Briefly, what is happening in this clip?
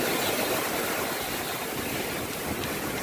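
Small waves breaking and washing up a sandy beach.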